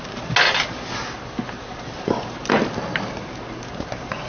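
A few sharp, short clicks and knocks: the strongest right at the start, about half a second in and nearly three seconds in. Faint room tone lies between them.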